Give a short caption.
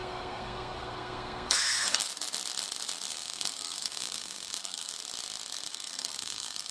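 Everlast iMig 200 MIG welding arc crackling steadily as a bead is laid on steel plate, at 19.5 volts with the arc force turned down for a softer arc.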